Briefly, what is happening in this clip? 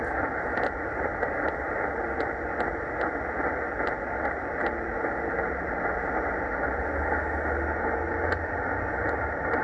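Shortwave static on 4625 kHz from a Tecsun S-2200x receiver's speaker: a steady hiss filling a narrow band, with the UVB-76 'Buzzer' station faintly buried in the noise floor.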